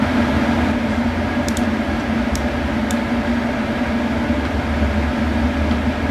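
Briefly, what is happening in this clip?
Steady machine hum, like a computer's cooling fans, with several constant tones over a low drone.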